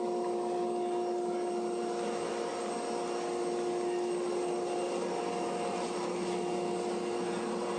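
Holytek D405M Plus sliding panel saw's motor and circular blade running freely without cutting. It gives a steady, even hum with several held tones over a hiss.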